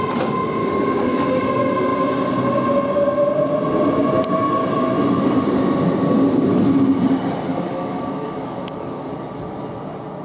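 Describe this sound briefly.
Great Western Railway Class 800 ten-car train accelerating away from the platform: a rumble of wheels on rail under a steady high hum from the traction equipment, with a whine that climbs in pitch as the train gathers speed. It grows louder as the carriages pass.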